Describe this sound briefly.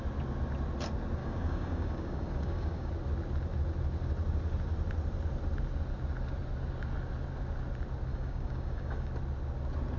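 A car's engine and tyre noise heard from inside the cabin: a steady low rumble that grows louder as the car moves off and picks up speed on the wet road, with a few faint sharp ticks.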